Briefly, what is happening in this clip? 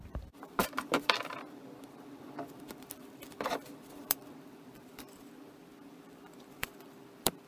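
Scattered small clicks, taps and rustles of hands handling a strip of vinyl wrap and a paper template on a cutting mat.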